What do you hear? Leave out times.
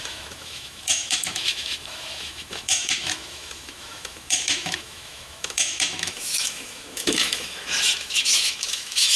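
Irregular sharp clicks, taps and clatter of metal tools and bike parts being handled during mountain bike assembly.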